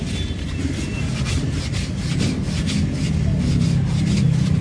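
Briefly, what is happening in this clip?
Fine 1000-grit sandpaper rubbed by hand over a steering rack-and-pinion's pinion shaft in repeated short strokes, smoothing out light scratches on the shaft, with a steady low rumble behind.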